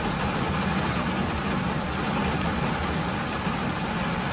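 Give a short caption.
Steady rain on a car's windscreen and roof, heard from inside the car: a dense, even patter with a low hum underneath.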